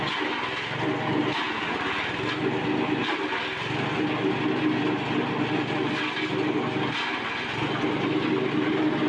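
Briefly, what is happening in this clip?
Grass chopper driven by a 5.5 hp engine running steadily under load while grass stalks are fed in and chopped.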